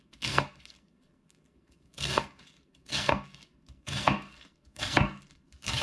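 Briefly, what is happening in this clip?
Kitchen knife slicing a head of cabbage into shreds on a wooden cutting board.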